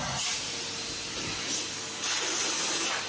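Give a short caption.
Numatic Henry canister vacuum cleaner running, its metal wand sucking along the carpet. The steady hiss of air keeps surging louder and dropping back as the nozzle is worked over the carpet.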